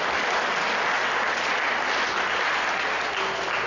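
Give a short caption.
Audience applauding, dense and steady.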